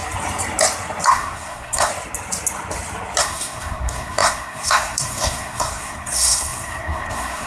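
Steel spoon stirring sugar into roasted gram flour in a metal pan: gritty scrapes and sharp clinks of spoon on metal at an irregular pace, the loudest clinks about a second in and near the five-second mark.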